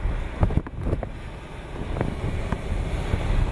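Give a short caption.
Storm surf from a typhoon crashing and surging against a rock cliff, a dense low rumbling wash that swells toward the later part. Heavy wind buffets the microphone throughout, with a few sharp clicks.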